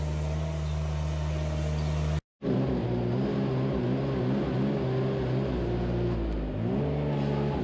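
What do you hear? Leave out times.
Farm machinery running steadily in three separate clips. First a calf milk-feeding cart hums.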